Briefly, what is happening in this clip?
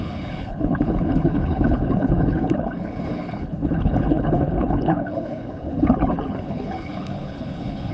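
Underwater sound of a scuba diver's regulator breathing.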